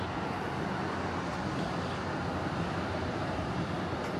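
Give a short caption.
Steady vehicle noise.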